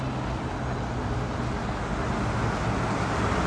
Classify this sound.
Soundscapes > Urban